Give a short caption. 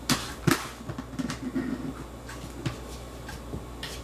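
A cat knocking and pushing at a plastic food jar with a red lid.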